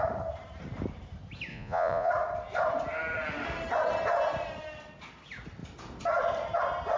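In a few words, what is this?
sheep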